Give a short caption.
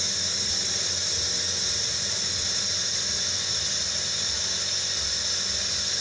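Honda car engine running steadily under a loud, high-pitched hiss, during an engine flush with a hose feeding cleaning liquid into the engine.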